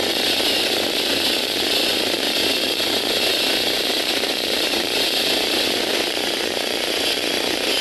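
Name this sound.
toy motor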